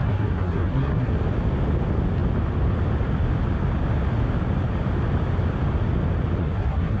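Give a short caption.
Steady wind rush on the microphone with engine and road noise from a Kymco scooter riding at a constant speed; the deep rumble stays even throughout.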